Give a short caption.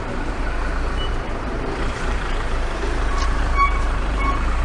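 City street ambience: a steady wash of traffic noise.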